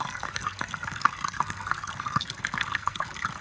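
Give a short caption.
Shallow stream trickling over rocks: a steady run of small gurgles and splashes.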